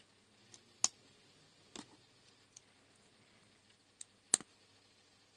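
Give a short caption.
Small plastic LEGO bricks clicking as they are handled and pressed together by hand.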